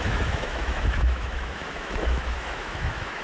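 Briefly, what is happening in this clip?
Steady rush of water from a canyon stream.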